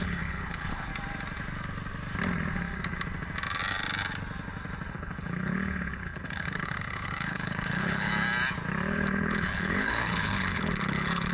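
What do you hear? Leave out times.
Dirt bike engine running while riding.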